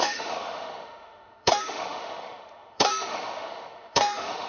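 Four pistol shots from a 3D-printed Glock-based pistol fired in steady succession, a little over a second apart, each followed by a ringing that dies away over about a second.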